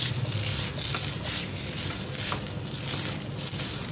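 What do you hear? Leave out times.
Steel spoon stirring and pressing mashed potato in a nonstick frying pan: soft scraping and squishing strokes over a faint steady sizzle of oil in the hot pan.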